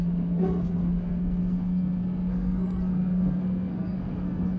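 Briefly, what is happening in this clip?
Electric commuter train running, heard from inside the carriage.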